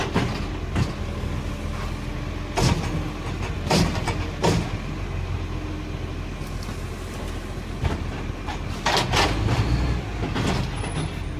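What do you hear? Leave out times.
Side-loading garbage truck's diesel engine running steadily as the truck creeps forward.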